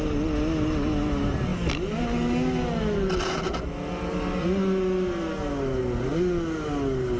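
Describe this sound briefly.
Go-kart engine heard from on board during a race, its pitch rising and falling again and again as the kart accelerates and lifts off for corners.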